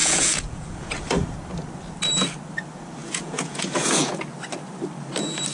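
A cordless drill/driver runs in a short burst of about half a second, backing out a screw. This is followed by scattered light clicks and knocks of screws and small metal parts being handled.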